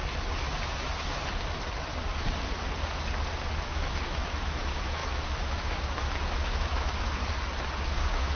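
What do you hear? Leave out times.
Heavy downpour.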